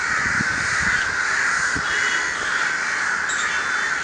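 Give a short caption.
Crows cawing over and over, the calls overlapping into a continuous chorus. These are the alarm caws crows give when mobbing a cat that is stalking one of them.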